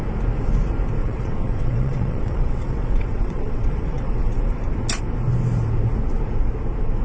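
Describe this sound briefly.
Car cabin noise while driving at steady speed: a constant low rumble of engine and tyres on the road. A few sharp light clicks.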